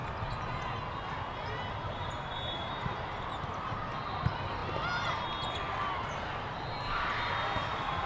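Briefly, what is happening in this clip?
Busy din of a large tournament hall during volleyball play: many voices chattering and calling, with sharp slaps of volleyballs being hit and bouncing on the floor.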